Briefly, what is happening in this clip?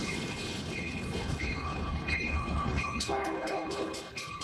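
A train's horn sounds four blasts.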